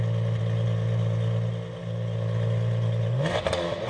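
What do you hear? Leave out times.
Ferrari F12berlinetta's V12 running through an Armytrix aftermarket exhaust: idling steadily.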